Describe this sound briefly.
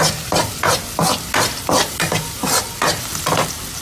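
Garlic frying in a steel wok with a steady sizzle.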